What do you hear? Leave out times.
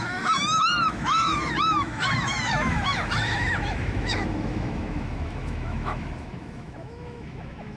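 A litter of very young puppies yelping in rapid, high-pitched calls, many overlapping, calling for their absent mother.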